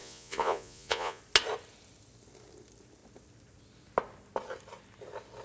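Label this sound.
spoon stirring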